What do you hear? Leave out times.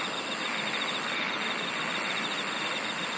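Insects singing in a dense, steady chorus. A continuous high-pitched buzz sits under a shrill pulsing layer.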